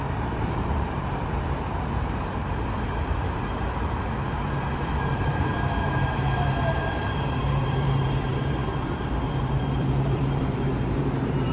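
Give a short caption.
Los Angeles Metro electric light-rail train at an elevated platform.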